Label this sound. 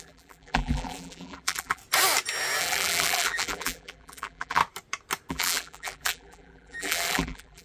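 impact driver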